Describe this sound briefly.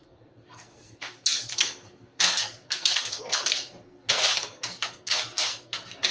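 Beatboxing.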